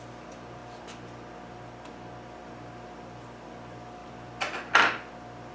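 Two quick metallic clatters about four and a half seconds in, the loudest sounds, as the sanding belt and steel parts of a homemade 2-inch belt grinder are handled, over a steady low hum with a slow pulse.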